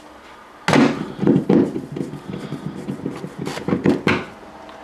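A run of sharp clicks and knocks on hard plastic, starting about a second in and stopping after about three and a half seconds, as the fridge's plastic fan tower cover is handled and its screws are put back in.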